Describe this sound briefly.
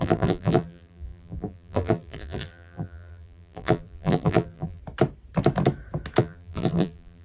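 Calculator keys being pressed in quick, irregular runs of clicks and taps, with short pauses between entries while figures are added up.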